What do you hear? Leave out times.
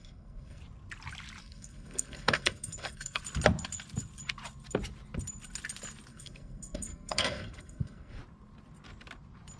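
Scattered small clicks, knocks and metallic jangles of fishing gear being handled on an aluminium jon boat, over a steady low rumble.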